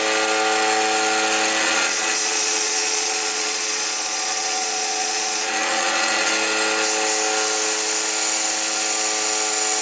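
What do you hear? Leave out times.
Delta bench belt sander running, its belt grinding the ends of metal pins flush with a sword handle.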